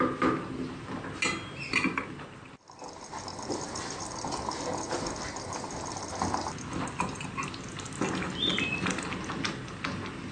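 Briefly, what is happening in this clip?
Thick minced-meat tomato sauce simmering and bubbling in a stainless steel pot while a wooden spoon stirs it.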